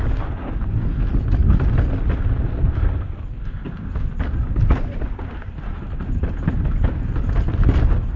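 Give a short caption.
Downhill mountain bike ridden fast down a dirt trail: wind buffets the microphone in a heavy, gusting rumble, over tyre noise on the dirt and frequent short clatters and knocks as the bike hits bumps.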